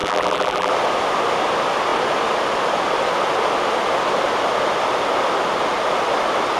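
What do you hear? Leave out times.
Waterfall: a river rushing steadily over low rock ledges in a broad, even roar of falling water.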